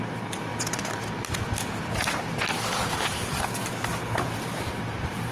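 A paper workbook page being turned by hand: soft rustling with scattered small crackles and clicks.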